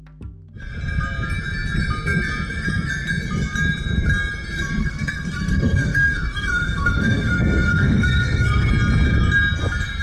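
Many livestock bells clanking and ringing at once, as on a grazing flock, over a low rushing noise.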